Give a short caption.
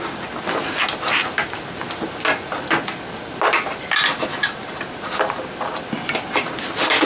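Irregular small clicks, taps and scratchy rustles of hands handling hookup wire, a soldering gun and small tools on a workbench, with a few sharper knocks.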